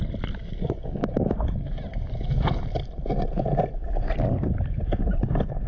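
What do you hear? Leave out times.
Muffled rushing and gurgling of water picked up by a camera in an underwater housing as a diver swims. It runs loud and dense throughout.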